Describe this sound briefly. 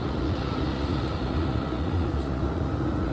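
Boeing 737-800's twin CFM56 jet engines running at low taxi power: a steady whine over a low rumble as the airliner taxis before take-off.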